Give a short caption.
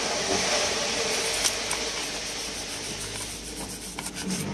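A toothbrush scrubbing corrosion off a battery terminal post: a scratchy rubbing with scattered small clicks.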